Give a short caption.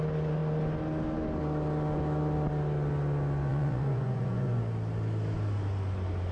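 Outboard motor driving an aluminium fishing boat along.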